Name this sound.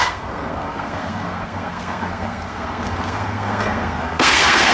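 table crash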